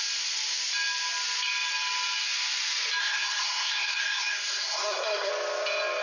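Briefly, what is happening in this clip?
Coal-fired steam locomotive hissing steam from its open cylinder cocks as it starts away.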